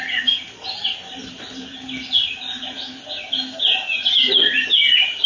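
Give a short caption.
Small birds chirping in a rapid, continuous twitter.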